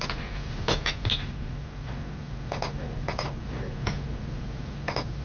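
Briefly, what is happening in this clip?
Scattered clicks from a computer mouse and keyboard, about a dozen, several in quick pairs, over a faint low hum.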